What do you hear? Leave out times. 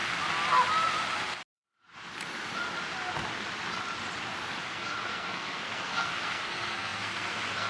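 Geese honking over a steady rush of water from a pond fountain.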